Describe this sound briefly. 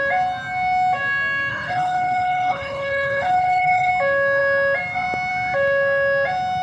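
Railway level-crossing warning alarm sounding its two alternating tones over and over, steadily. It is the signal that a train is approaching the crossing.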